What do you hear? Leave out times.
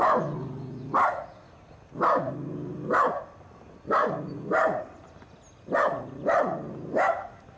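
Dandie Dinmont terrier barking repeatedly at a white tiger behind a fence.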